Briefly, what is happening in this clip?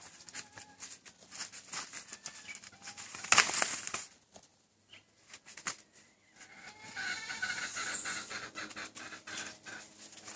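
Black horned goats tussling head to head.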